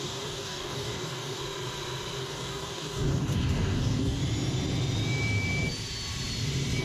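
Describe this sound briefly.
Small homemade turbojet engine starting up and spooling: a turbine whine sweeping in pitch, mostly rising, over a steady roar.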